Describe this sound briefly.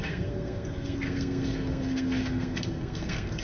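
Olive oil poured from a bottle into a small stainless-steel pan, with scattered clinks and knocks of metal cookware and utensils.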